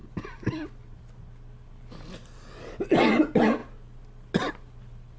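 A man coughing: a few harsh coughs, the loudest about two and a half seconds in and a shorter one a second later, with a smaller throat sound near the start.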